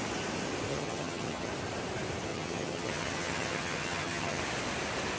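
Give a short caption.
Whitewater of a rushing mountain creek, a loud, steady rush of water.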